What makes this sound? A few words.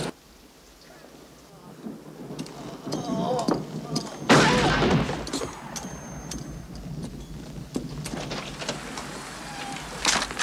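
thunderstorm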